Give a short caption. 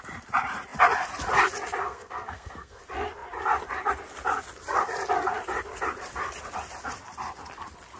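German shepherd panting in quick, rapid breaths.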